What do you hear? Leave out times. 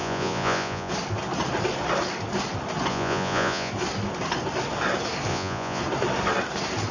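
Several Heidelberg platen letterpress presses running together in a steady mechanical clatter.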